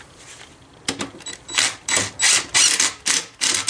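DeWalt cordless impact driver run in short, loud trigger bursts, about three a second, starting about one and a half seconds in, tightening the bolt that holds a new lawnmower blade.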